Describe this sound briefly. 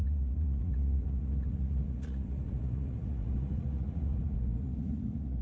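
The diesel engine of a 2007 Scania R480 truck, heard from inside the cab, running steadily under way.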